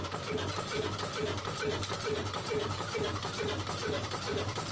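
Old Pakistani-built Shareef Ruston-type stationary diesel engine running steadily, with an even beat of about three to four strokes a second over a low hum.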